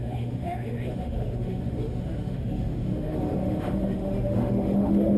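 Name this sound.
car engine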